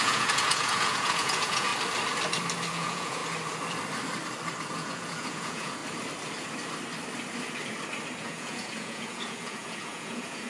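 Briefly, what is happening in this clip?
A model railway train running round the track.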